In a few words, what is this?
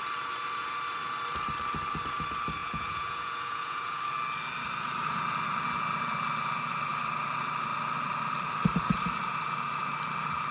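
food processor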